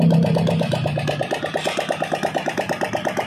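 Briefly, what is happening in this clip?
A Mikasa EC10 tamping rammer's Honda GX160 single-cylinder four-stroke engine running on test.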